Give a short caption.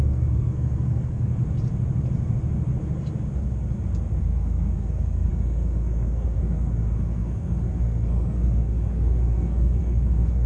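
DAF XF106 truck engine and road noise heard from inside the cab while driving: a steady low drone.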